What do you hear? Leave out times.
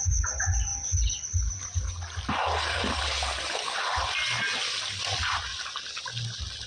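Heavy rain falling, a steady hiss full of small patters and drips.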